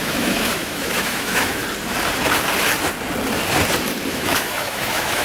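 Footsteps in about six inches of snow, roughly two steps a second, with the rustle of clothing and brush brushing past.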